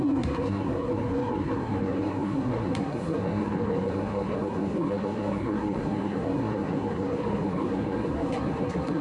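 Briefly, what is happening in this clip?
LG front-loading washing machine running in the prewash of a 60 °C Staincare cycle: a steady mechanical hum with a higher whine.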